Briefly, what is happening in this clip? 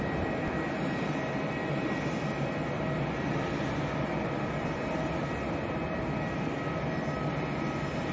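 Airbus A320-family airliner's jet engines running at low taxi thrust as it turns on the runway: a steady whine over a broad, even rumble that barely changes.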